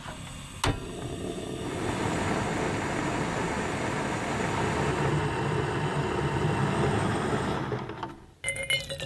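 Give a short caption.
Water sounds while coffee is made: liquid running and filling.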